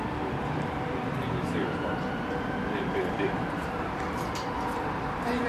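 Steady background noise with a faint hum running through it, and muffled voices now and then.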